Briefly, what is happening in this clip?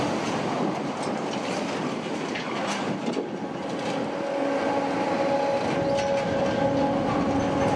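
Liebherr 954 demolition excavator's hydraulic shear crushing the concrete roof slab and tearing its steel framework: continuous crunching, cracking and clatter of breaking concrete and falling debris.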